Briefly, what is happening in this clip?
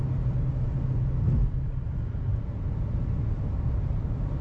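Steady road and tyre noise with a low engine drone heard inside a car's cabin while driving at highway speed.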